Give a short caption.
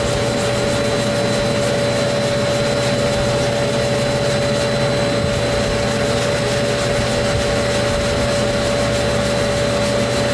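Hand block sanding of body filler on a car's wheel arch: abrasive paper on a dust-extraction sanding block rubbing back and forth over the filler. Under it runs the steady whine of a dust extractor vacuum drawing through the block's hose.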